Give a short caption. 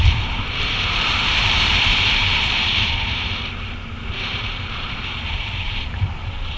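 Wind rushing over the camera microphone in flight under a paraglider.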